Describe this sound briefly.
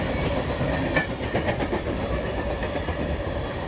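Empty covered hopper cars of a freight train rolling by, a steady clatter of steel wheels on the rails with a few louder knocks along the way.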